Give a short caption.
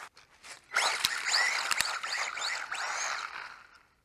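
Brushed 540 electric motor and drivetrain of a WLToys A959-B 4WD RC buggy whining as it is throttled up and down, in about eight separate bursts with abrupt silent gaps between them.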